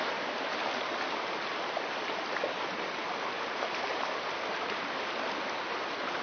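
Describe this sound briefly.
Shallow, rocky creek running over stones: a steady rush and babble of flowing water.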